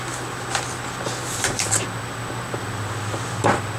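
Trading card being slid into a soft plastic penny sleeve and handled with the pack: a few faint rustles and crinkles, then one sharper tap near the end. A low steady hum runs underneath.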